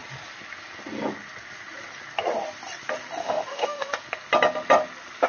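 Spatula stirring and scraping a thick onion-tomato masala frying in oil in a kadai, over a steady faint sizzle. About halfway through, a quick run of scrapes and knocks against the pan begins and carries on almost to the end. The masala is far enough along that the oil is separating.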